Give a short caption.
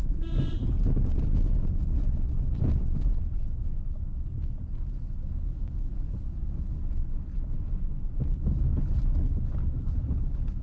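A car driving along a rough, narrow road, heard from inside the car: a loud, steady low rumble of engine, tyres and wind on the microphone.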